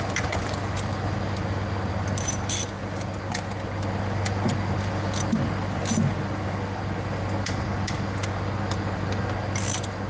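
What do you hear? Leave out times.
Metal hand tools clinking and clicking at irregular intervals as they are handled at the top of a car engine during spark plug work, over a steady low hum.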